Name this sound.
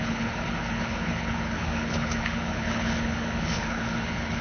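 cat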